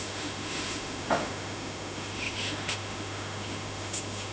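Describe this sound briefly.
Handling noise from a handheld camera being moved around a small tiled room.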